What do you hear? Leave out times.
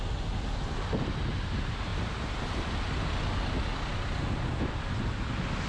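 Wind buffeting the microphone of a camera held at a moving car's window, over the car's steady tyre and road noise.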